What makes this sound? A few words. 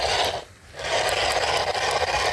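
fishing reel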